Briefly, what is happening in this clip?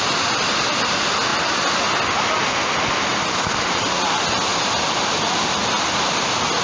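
A waterfall close by, its falling water making a steady, even rush with no let-up.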